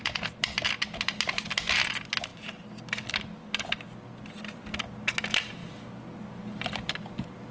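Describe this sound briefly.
Die-cast metal toy cars clicking and clinking as they are handled.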